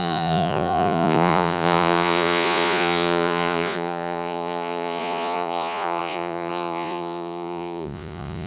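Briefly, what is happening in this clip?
Rally cars driven flat out on a gravel stage: the engines rev hard, their pitch dropping at each gear change or lift and climbing again, over gravel noise from the tyres.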